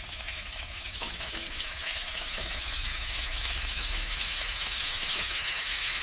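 Hot gingelly (sesame) oil sizzling steadily in a nonstick kadai as diced raw potatoes are dropped in on top of frying drumstick pieces, garlic and curry leaves, with a few soft knocks of the pieces landing. The sizzle grows a little louder as it goes on.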